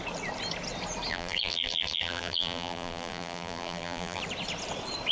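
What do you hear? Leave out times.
River water flowing steadily, with a songbird singing three short phrases of quick repeated high notes.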